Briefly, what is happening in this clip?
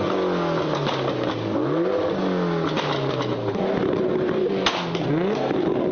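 A car engine revving hard over and over.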